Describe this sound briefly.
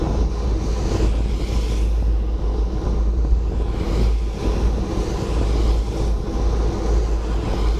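Steady wind rumble on the microphone of a bicycle-mounted camera while riding, mixed with road noise from cars driving on the wet road alongside.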